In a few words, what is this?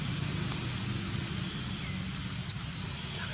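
ambient noise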